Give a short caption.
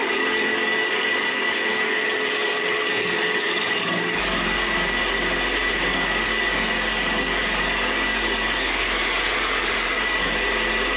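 Wood lathe running with a turning tool cutting a spinning log of old, dry chestnut down to a cylinder.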